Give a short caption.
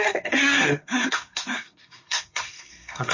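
A young man laughing: short breathy bursts of laughter.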